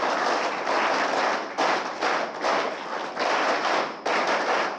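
Audience applause in a hall, the clapping falling into a rhythmic beat of about two claps a second.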